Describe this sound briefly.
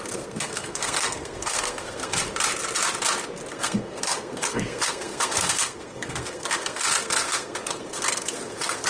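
A 3x3 speedcube being turned fast by hand: dense runs of plastic clicking and clacking as the layers turn, broken by short pauses. A few sharper single knocks stand out.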